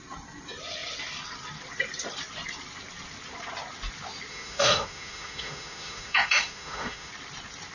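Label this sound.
simmering curry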